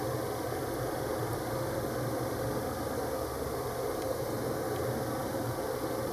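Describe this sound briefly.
Lock pick working the pin tumblers of a brass Cocraft 400 padlock: just a few faint small clicks over a steady low hiss and hum.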